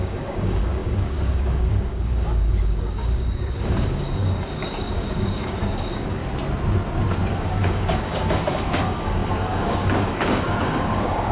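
Wind buffeting an action-camera microphone on a moving bicycle, a steady low rumble. From about two-thirds of the way in comes a run of clicks and rattles as the bike rolls over paving tiles.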